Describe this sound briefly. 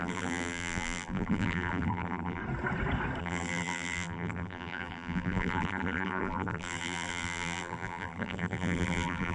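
Scuba regulator breathing underwater.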